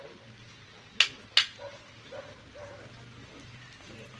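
Sharp percussive knocks: one at the start, then two close together about a second in, over a low steady hum.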